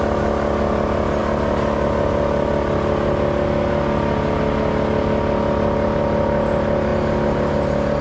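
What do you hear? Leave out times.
Engine running steadily.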